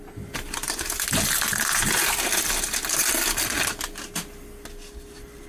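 Foil wrapper of a Bowman's Best trading-card pack crinkling as it is opened and the cards are slid out. A dense crackling starts about half a second in and lasts about three seconds.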